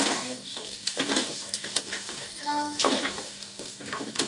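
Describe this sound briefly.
Wooden spoon stirring and scraping thick masala paste frying in oil in an aluminium pot. Irregular scrapes and knocks against the pot sound over a faint sizzle.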